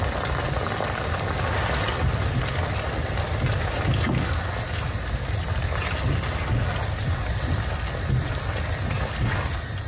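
Tomato and onion sauce sizzling and bubbling in oil in a frying pan as a silicone spatula stirs it, with a few soft taps of the spatula.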